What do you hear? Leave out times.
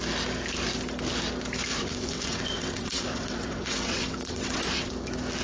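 Slotted plastic spoon stirring thick milk gravy in a cast iron skillet.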